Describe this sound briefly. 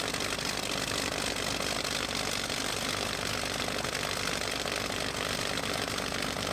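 Messerschmitt Bf 109's V12 piston engine running steadily at low power with the propeller turning.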